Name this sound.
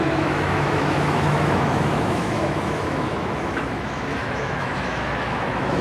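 traffic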